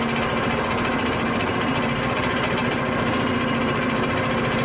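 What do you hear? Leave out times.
Baby Lock Tiara sit-down quilting machine running steadily in free-motion stitching, the needle going in a rapid, even rhythm.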